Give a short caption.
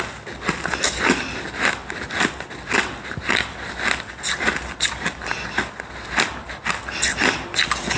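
Crunching bites into balls of frozen shaved ice.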